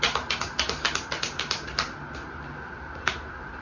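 A deck of tarot cards being shuffled by hand: a quick run of crisp card snaps for about two seconds, then a single snap a little after three seconds.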